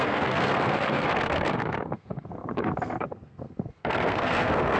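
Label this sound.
wind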